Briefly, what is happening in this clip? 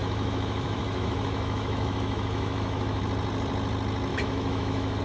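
An engine idling steadily, a low even hum.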